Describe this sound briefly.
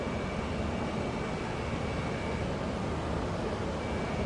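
An E6 series Shinkansen train pulling out of a station platform, gathering speed as its cars roll past.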